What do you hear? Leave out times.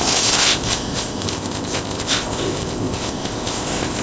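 Hand ratchet on a TX30 Torx socket clicking in short runs, with metal scraping, as the bolt is worked loose.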